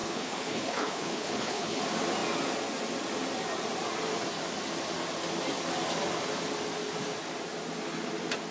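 Steady rushing hiss of an aluminium steamer going full on a gas range. Near the end come a few sharp clinks of metal kitchenware.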